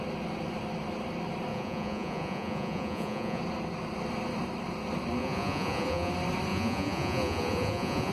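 Scania K280UB city bus under way, heard from inside the passenger cabin: its rear-mounted 280 hp Scania DC09 five-cylinder diesel running steadily. In the second half the sound grows slightly louder, and a whine comes in that rises and falls in pitch.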